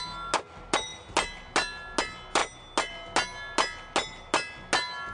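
Glock G19X 9mm pistol firing a steady rapid string of shots, about two and a half a second, with a short ringing tone trailing each shot.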